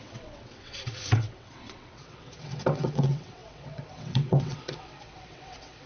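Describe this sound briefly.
A large knife chopping a block of processed meat on a wooden cutting board.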